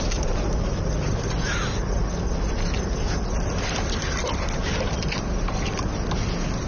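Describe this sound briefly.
Dogs play-fighting.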